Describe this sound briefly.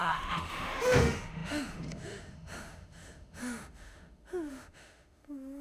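A woman panting and gasping in fright.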